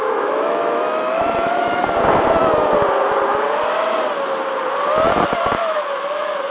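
Four Emax RS2205 2300KV brushless motors of an FPV racing quadcopter whining, the pitch wavering up and down as the throttle changes. Low buffeting comes in twice, around one and a half seconds in and again about five seconds in.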